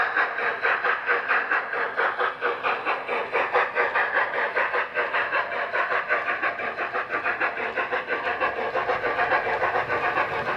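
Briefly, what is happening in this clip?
Steam sound from a DCC decoder in a Hornby OO-gauge Flying Scotsman model, played through its two fitted speakers.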